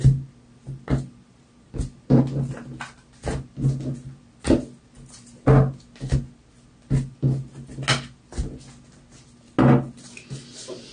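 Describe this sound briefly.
Tarot cards being shuffled and handled on a tabletop.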